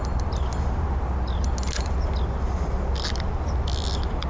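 Scattered sharp clicks from a Penn spinning reel being handled while a hooked fish is on the line, with the strongest click about two seconds in, over a low steady rumble.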